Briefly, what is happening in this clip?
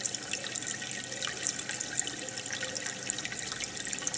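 Aquarium water bubbling and trickling steadily, with a fine crackle of popping bubbles and a low steady hum underneath.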